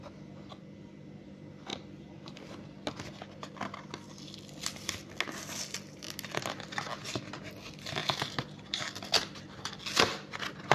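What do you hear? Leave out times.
Hot Wheels blister pack being torn open by hand.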